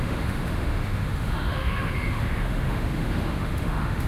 Sec., Donghua St., 北投區, Taipei City - Rest
3 November, ~10:00